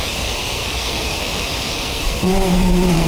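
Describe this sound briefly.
A whistle-like call in the forest quiet: two short pitched blips.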